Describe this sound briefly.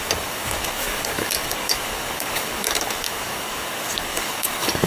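Small metal keychain carabiners clicking and clinking against each other and the headrest posts as they are handled.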